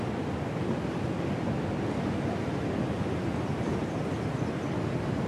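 Steady rush of white water from river rapids.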